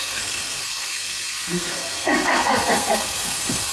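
Steady sizzle of fish fillets frying in hot oil in a pot. A person's voice comes in briefly a little past the middle.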